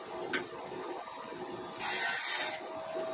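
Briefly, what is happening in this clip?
A Harbor Freight Chicago Electric circular-blade sharpener's motor runs with a steady whine.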